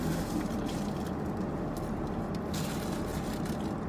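Paper fast-food wrappers and food being handled, rustling and crinkling in two main bursts, over a steady low car-cabin hum.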